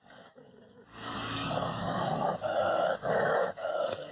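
A dog barks once, sharply, at its own reflection in a mirror. After a short pause, dogs make a continuous harsh growling and snarling sound that pulses about twice a second.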